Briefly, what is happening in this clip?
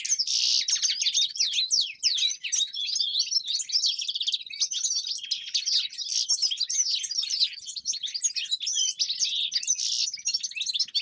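Several caged finches, among them European goldfinches, singing together.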